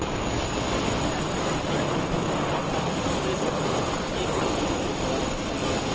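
Steady jet aircraft noise on an airport apron: a dense roar with a thin, steady high-pitched whine over it. It gets louder about a third of half a second in.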